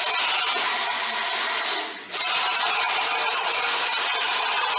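Wire-feed welder arc welding a steel truck frame rail: a steady crackling hiss that starts abruptly, breaks off for a moment about two seconds in, then resumes for the next bead.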